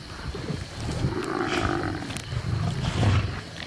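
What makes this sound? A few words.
lion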